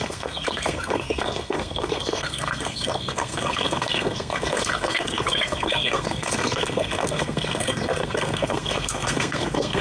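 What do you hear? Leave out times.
Young chickens pecking feed from a plastic tray and a metal bowl: a steady patter of beak taps.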